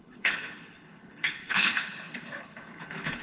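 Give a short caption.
Electrical tape being unrolled and wrapped around spliced wires.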